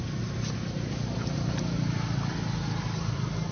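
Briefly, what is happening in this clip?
A steady low motor hum.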